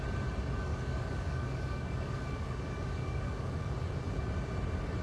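Steady low rumble of engine and road noise heard from inside a moving car's cabin, with a few faint steady high tones over it.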